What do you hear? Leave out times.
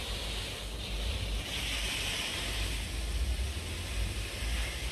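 Wind gusting through garden plants.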